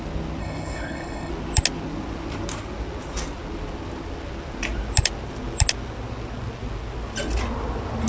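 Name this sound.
canary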